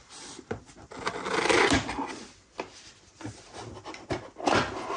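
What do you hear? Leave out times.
Close-up handling of a keyboard's box and packaging during unboxing: scattered taps and clicks, two of them sharp and loud, among stretches of scraping and rustling.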